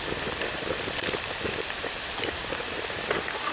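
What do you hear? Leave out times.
Potato sticks deep-frying in hot oil in a small pot.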